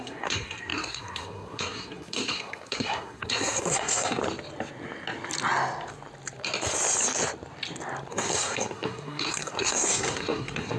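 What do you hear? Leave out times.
Two people eating noodles with chopsticks: chopsticks clicking against plates, with chewing and slurping.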